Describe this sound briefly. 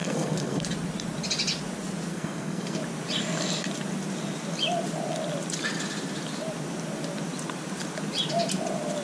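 Hands squeezing and stretching glittery slime full of beads.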